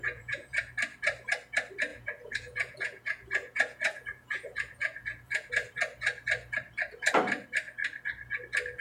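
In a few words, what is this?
ticking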